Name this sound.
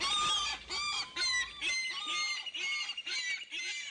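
gull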